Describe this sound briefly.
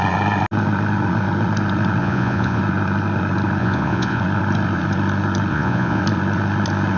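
Soviet-made petrol pressure burner running with a loud, steady noise, its fuel vaporised by the burner's own heat.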